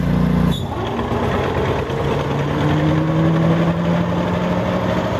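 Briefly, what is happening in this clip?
Grasshopper Model 618 zero-turn mower's 18 HP Kohler gasoline engine running.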